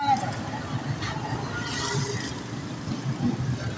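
Busy street ambience: indistinct voices of people nearby over a steady rumble of passing traffic.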